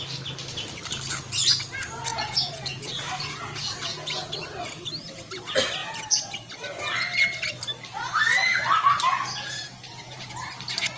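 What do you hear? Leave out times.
Black-headed bulbul chirping: a string of short, sharp chirps and calls.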